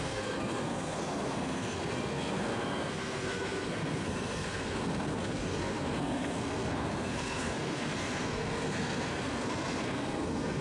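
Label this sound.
freight train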